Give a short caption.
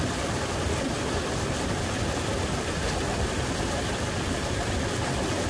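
An engine running steadily at idle.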